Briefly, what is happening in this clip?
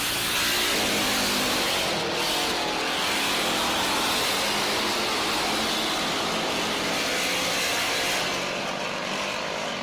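Several racing engines running hard on the track, their pitch rising and falling as they accelerate and lift, with the sound swelling and dipping briefly a few times as the pack goes round.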